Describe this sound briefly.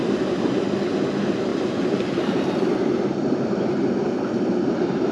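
Steady rushing noise.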